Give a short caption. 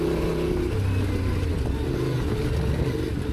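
Yamaha Ténéré 700's parallel-twin engine running on the move, its note rising and falling with throttle and gear changes, with a few brief dips as the rider backs off.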